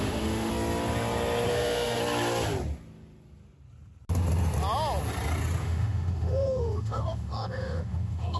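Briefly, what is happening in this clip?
Car engines revving hard during burnouts, in several short cuts with brief breaks between them; the revs climb and hold.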